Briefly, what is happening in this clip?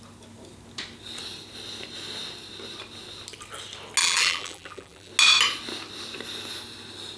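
Metal cutlery clinking and scraping on a plate.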